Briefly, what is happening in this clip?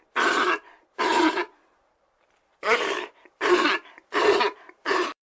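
Sea lions barking.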